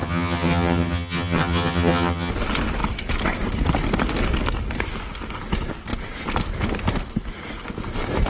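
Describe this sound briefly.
Mountain bike ridden fast down a dirt singletrack: tyres running over dirt, roots and rocks and the bike rattling and knocking over the bumps, over a steady low rumble.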